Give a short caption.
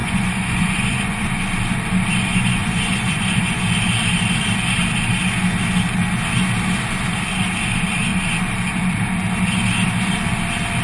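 2004 Pontiac GTO's 5.7-litre LS1 V8 with JBA shorty headers, running steadily while the car cruises.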